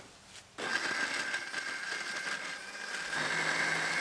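Electric countertop blender: a click of the lid, then the motor switches on about a second in and runs with a steady whine as it purées a jar of chopped red ingredients. A little past three seconds the whine steps up in pitch and gets louder as the contents turn smooth.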